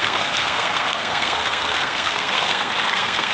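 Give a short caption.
Steady sound of running or splashing water, an even hiss like a stream, cascade or fountain.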